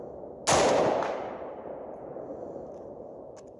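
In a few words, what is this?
rifle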